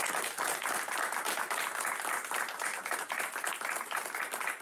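Audience applauding: many people clapping steadily at the end of a talk.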